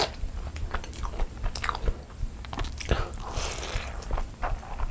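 Close-miked eating: biting into a boiled egg and chewing a handful of mandi biryani rice, with short wet clicks and smacks of the mouth at irregular moments.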